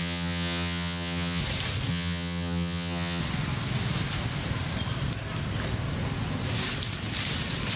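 A steady low rumble throughout, with short bursts of hissing every second or so.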